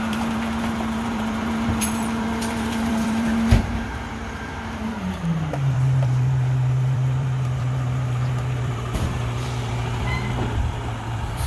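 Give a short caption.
Diesel engine of a Heil rear-loading recycling truck running steadily.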